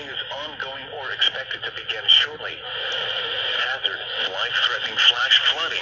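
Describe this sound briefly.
A voice speaking over a radio broadcast, with a steady hiss behind it.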